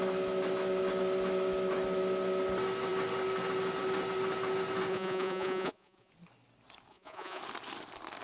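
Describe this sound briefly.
Ice cream batch freezer running as it extrudes a finished batch.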